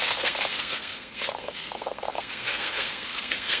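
Thin plastic grocery bags rustling and crinkling as they are handled, a crackly rustle throughout.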